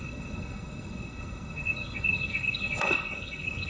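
A wooden croquet mallet striking a croquet ball once, a single sharp knock about three seconds in.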